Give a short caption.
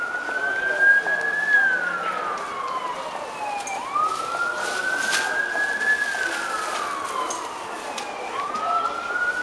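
A wailing siren.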